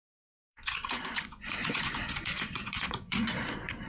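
Typing on a computer keyboard: a quick, irregular run of keystrokes that starts just under a second in, after a moment of total silence.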